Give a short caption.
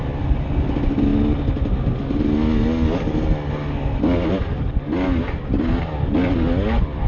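Dirt bike engine being ridden hard, its pitch rising and falling over and over as the throttle is opened and closed and the gears change.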